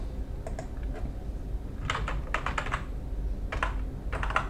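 Typing on a computer keyboard: short keystroke clicks, a few at a time in small irregular clusters.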